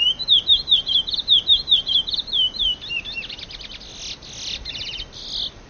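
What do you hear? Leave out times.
Chestnut-bellied seed finch (curió) singing: three long, fast, warbling phrases with pauses between them.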